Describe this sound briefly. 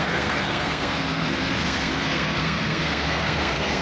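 Car-wash pressure washer running: a steady hiss of high-pressure water spray with a low pump hum underneath.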